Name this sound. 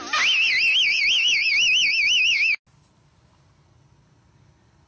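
car alarm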